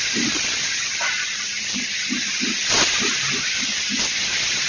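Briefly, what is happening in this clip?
Gravity-feed spray gun hissing steadily as compressed air atomises paint.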